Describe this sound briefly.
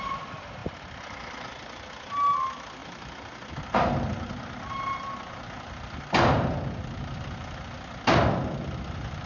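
The dump truck's 500 HP Cummins ISX15 diesel is idling.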